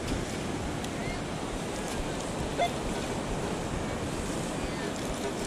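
Steady wash of ocean surf over shallow wet sand, mixed with the low rumble of wind on the microphone.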